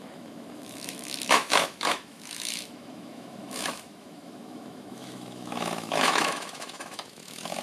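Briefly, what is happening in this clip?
Small ball-shaped electric desk fan running.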